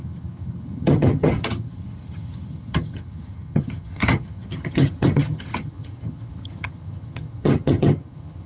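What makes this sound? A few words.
trowel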